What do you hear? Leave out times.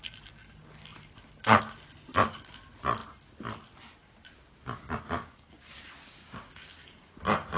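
Pug puppies at play: repeated short bursts of quick yips and growls, with rustling and scuffling between them.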